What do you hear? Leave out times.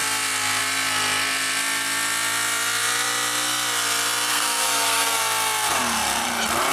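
Super stock 2wd pulling truck, an older Chevrolet pickup with open exhaust stacks through the hood, running at a steady high idle while hooked to the sled.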